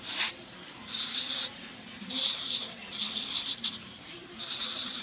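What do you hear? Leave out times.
Felt-tip marker strokes on lined notebook paper.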